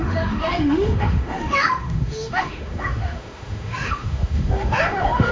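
Children playing, with their voices calling and chattering in short, high, rising and falling bursts, and other voices behind them.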